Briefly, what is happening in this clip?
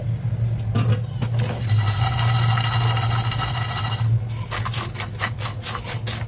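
Kitchen handling sounds over a steady low hum.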